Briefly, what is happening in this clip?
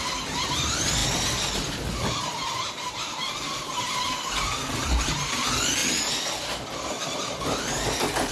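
Scalextric slot car lapping the track, its small electric motor whining up in pitch on the straights and dropping back for the corners, with the guide and tyres rumbling in the slot.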